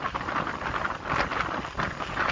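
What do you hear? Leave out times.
Steady rushing road noise heard from a moving motorcycle: wind over the microphone mixed with passing traffic.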